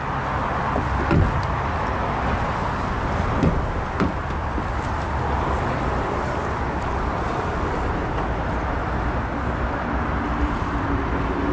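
Car doors being handled: a thump about a second in, then two more close together around three and a half seconds in, over a steady low background hum.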